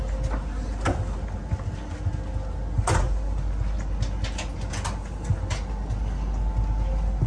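Steady low rumble inside a sleeper train's corridor, with scattered knocks and clicks. There is one about a second in, a louder clattering knock about three seconds in, and a quick run of clicks around five seconds in.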